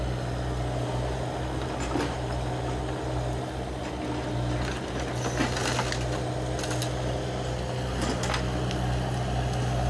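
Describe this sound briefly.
Kobelco SK75 excavator's diesel engine running steadily while its grab tears down stone walls and old timber, with crashes of falling stone and splintering wood.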